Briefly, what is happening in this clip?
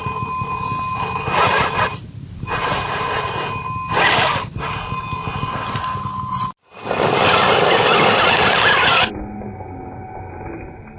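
Axial Bomber RC rock crawler's Castle 2280kv brushless motor whining at a steady high pitch as it creeps over rock, broken by several bursts of rough noise.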